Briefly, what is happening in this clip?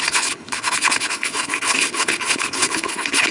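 Toothbrush bristles scrubbing rapidly back and forth along the metal edge of a MacBook Pro's trackpad opening, working off stubborn, sticky residue.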